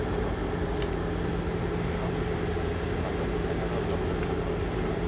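Steady drone of a Bombardier Q400's Pratt & Whitney PW150A turboprop and six-blade propeller, heard inside the passenger cabin as a constant hum over a deep rumble. A short click about a second in.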